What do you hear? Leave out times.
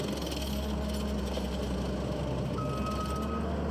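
Terex PT-75 compact track loader's diesel engine running steadily as the machine drives and turns, its pitch shifting a little with throttle.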